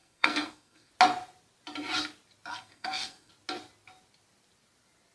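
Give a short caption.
Stainless-steel perforated skimmer scraping and knocking against a non-stick frying pan in irregular strokes with a faint metallic ring, stirring sliced almonds frying in ghee.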